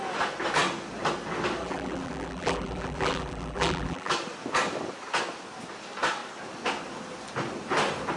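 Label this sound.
knocking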